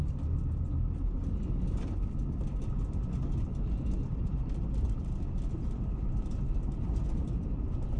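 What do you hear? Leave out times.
Intercity executive coach driving slowly, heard from inside the cabin: a steady low engine and road rumble, with a few faint clicks.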